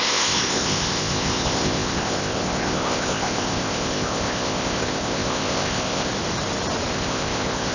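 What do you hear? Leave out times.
SpaceX Raptor Vacuum rocket engine test-firing.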